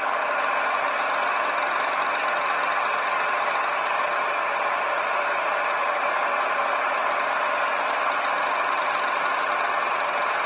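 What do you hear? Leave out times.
Milling machine running, its 1/8-inch four-flute end mill cutting a straight slot through a metal plate: a steady machining drone with strong hum-like tones and no change in level.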